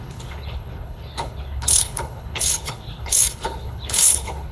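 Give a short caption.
Hand ratchet clicking as air cleaner bolts are tightened down.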